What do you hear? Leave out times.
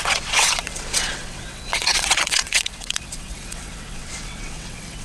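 Close handling noise.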